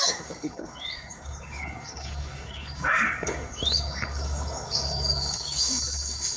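Birds chirping outdoors, with an insect's steady high buzz in the middle, after a short, loud, high wavering call right at the start.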